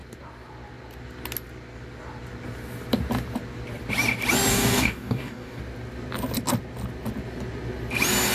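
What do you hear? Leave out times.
Ryobi cordless drill driving a bolt into a dining chair's wooden frame.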